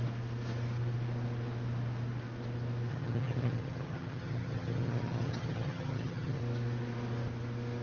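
Electric mixing machine's motor running steadily with an even, low hum as it churns glass noodles and pig's blood for sundae filling.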